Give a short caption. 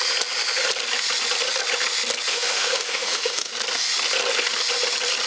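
Drill on a low speed turning a paddle mixer through thinset mortar in a plastic bucket: a steady motor whine with gritty churning.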